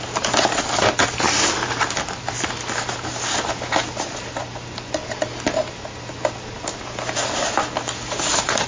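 Scissors snipping into a cardboard toy box, with irregular clicks and crinkling as the packaging is cut and handled.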